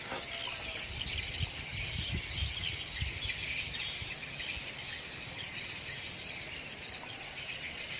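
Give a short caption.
Insects droning on one steady high note, with birds chirping on and off.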